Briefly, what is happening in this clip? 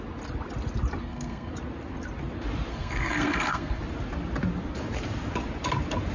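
Scattered clicks, knocks and metal clinks of a wrench and car parts being handled, with a couple of short scrapes, as a car radiator is unbolted and lifted out of the engine bay.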